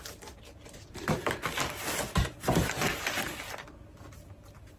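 Packing tape being peeled and torn off a comic book's wrapping: an irregular run of crackles and rustles that stops a little before the end.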